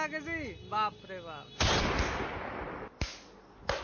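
A man's voice for a moment, then about two seconds in a sudden loud blast, like an explosion or gunshot effect, that dies away over about a second, followed by a single sharp crack.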